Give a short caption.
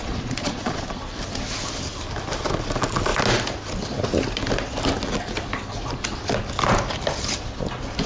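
A large cardboard box being opened by hand: scattered tearing and rustling of cardboard, with three louder sharp rips spread through.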